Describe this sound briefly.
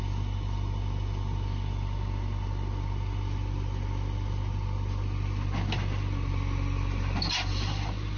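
Heavy diesel engine running steadily as a JCB backhoe loader pushes a loaded tractor trolley stuck in mud, with a few short metal knocks.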